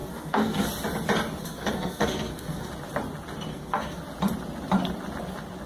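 Wooden spoon stirring wet ground beef in a stainless steel pot, knocking and scraping against the pot at an uneven pace of about two knocks a second.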